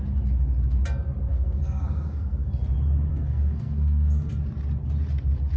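Low, steady rumble of an idling vehicle engine, heard from beneath the truck, with a couple of light clicks.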